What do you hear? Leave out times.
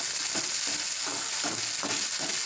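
Adamant creeper (pirandai) stems, shallots, garlic and dried red chillies frying in oil in a metal kadai, sizzling steadily.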